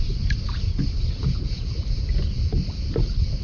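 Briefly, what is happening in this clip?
Small waves lapping and slapping against the hull of a bass boat sitting on open water, with irregular light knocks, over wind buffeting the microphone.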